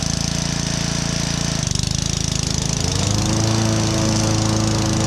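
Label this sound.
lawnmower engine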